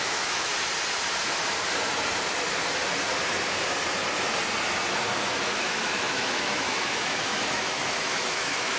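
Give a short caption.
LNER A4 steam locomotive 60009 blowing off steam in a loud, steady hiss.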